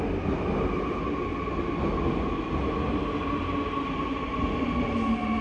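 Seoul Subway Line 2 electric train running through the station platform: a steady whine over a continuous low rumble, with a lower tone joining about four and a half seconds in.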